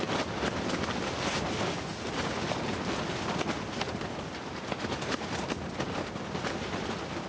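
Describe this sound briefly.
Storm wind and heavy rain beating on a tent's fabric walls, heard from inside: a loud, continuous rush broken by many short slaps and rattles of the fabric.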